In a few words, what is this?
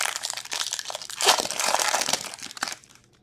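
card pack wrapper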